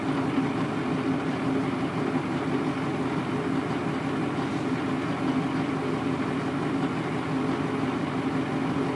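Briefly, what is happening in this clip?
Truck engine idling steadily while the hydraulic hoist lets an end-dump trailer's box down, with a few brief knocks.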